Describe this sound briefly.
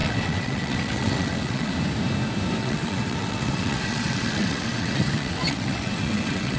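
Container freight train rolling across a level crossing: a steady low rumble of wheels and flatcars on the rails.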